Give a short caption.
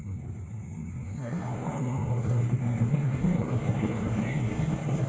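Indonesian diesel-electric locomotive sounding its horn as it approaches.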